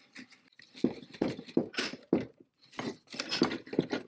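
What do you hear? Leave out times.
Hand-cranked drill of a Rock Island Mfg. Co. cast-iron vise-drill-anvil combination tool boring through a wooden block. Irregular sharp clicks and knocks from the cranked mechanism, with stretches of scraping as the bit cuts.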